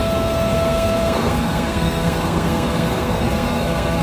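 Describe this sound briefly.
Stepper motors of a custom-built CoreXY 3D printer whining with a steady high tone while it carries out a home-all command.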